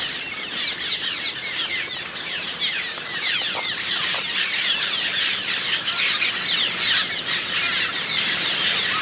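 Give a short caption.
A colony of cliff swallows calling together: a dense, unbroken chatter of many overlapping short, high, falling notes.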